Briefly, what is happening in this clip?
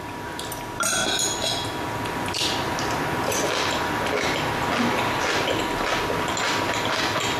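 Metal cutlery clinking and scraping against stainless steel food trays and a bowl, with chewing, in many small irregular clicks and knocks.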